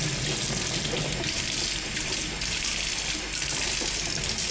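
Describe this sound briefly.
Kitchen tap running steadily, its stream splashing over a dishwasher's metal mesh filter plate into a stainless steel sink as the filter is rinsed clean of deposits.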